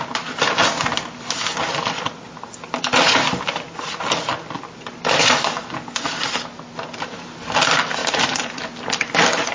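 Plastic zipper-seal bag crinkling and rustling as a hand reaches in and pulls out pieces of raw fish, in irregular bursts every second or so.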